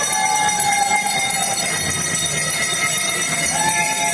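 A steady, high-pitched metallic ringing that starts and stops abruptly, over the rink's background noise.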